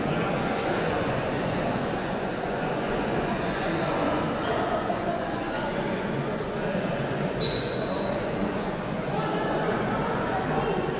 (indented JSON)
{
  "title": "cologne, alteburger wall, neues kunstforum - koeln, sued, alteburger wall, neues kunstforum 02",
  "description": "vernissagepublikum abends\nsoundmap nrw:\nsocial ambiences/ listen to the people - in & outdoor nearfield recordings",
  "latitude": "50.92",
  "longitude": "6.96",
  "altitude": "51",
  "timezone": "GMT+1"
}